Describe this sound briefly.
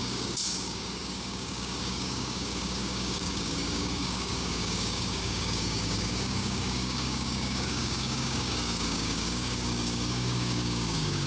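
Heavy diesel engines of a farm tractor and a dump truck running under load as the truck is worked out of soft dirt.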